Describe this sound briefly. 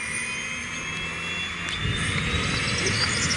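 BK 117 helicopter's turbine engine starting up: a whine that rises steadily in pitch and grows louder throughout.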